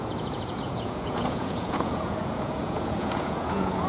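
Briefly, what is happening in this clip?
Scattered footsteps and light clicks on a dirt path.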